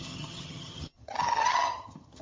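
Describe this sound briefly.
Animal cries.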